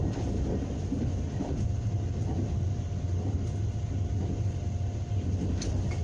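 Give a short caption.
Passenger train running at speed, heard from inside the carriage: a steady low rumble of wheels on rails with a faint steady tone above it.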